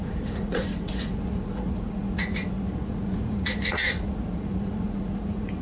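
A glass mason jar and a ceramic bowl being handled: a few light clinks and taps, the loudest about four seconds in, over a steady low hum.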